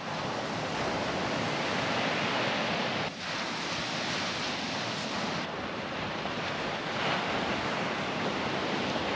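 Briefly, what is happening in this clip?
Surf breaking and washing up a shingle beach, the rush of the waves swelling and easing, with wind buffeting the microphone.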